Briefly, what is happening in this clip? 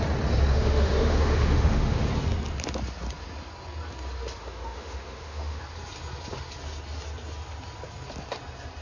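Road and engine noise heard inside a moving car.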